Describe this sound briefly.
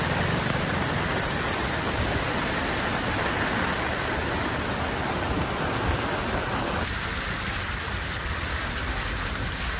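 Floodwater rushing, a steady noise of fast-flowing water.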